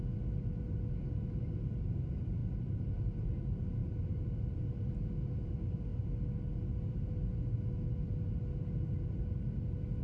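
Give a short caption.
Boeing 737-800's CFM56-7B turbofan engines and airflow heard from inside the cabin on approach to landing: a steady, loud, low rumble with several steady engine tones humming over it.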